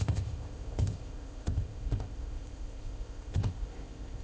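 A handful of faint, separate computer keyboard keystrokes as a number is typed into a field, the last one coming after a pause of over a second.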